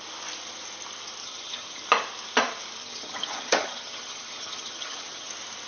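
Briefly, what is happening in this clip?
Coated pieces of Nile perch deep-frying in hot oil in a small saucepan: a steady sizzle.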